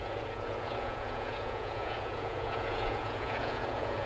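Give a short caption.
A vintage diesel-hauled passenger train passing, its locomotives' diesel engines throbbing under the rumble of the train.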